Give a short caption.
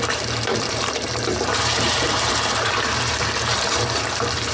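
Wooden spoon stirring a thick, simmering kulet sauce of spiced dried beef and eggs in a metal pot, the sauce bubbling and squelching.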